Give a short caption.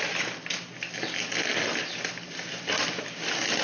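A USPS Priority Mail plastic mailer crinkling and rustling in irregular bursts as it is torn and pulled open by hand.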